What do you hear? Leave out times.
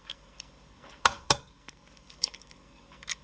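A plastic bag crinkling as green onions are pulled out.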